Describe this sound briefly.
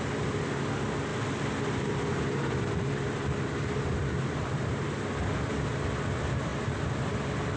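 Speedboat engine running steadily at cruising speed, holding an even pitch, over the rush of water and wind as the boat moves.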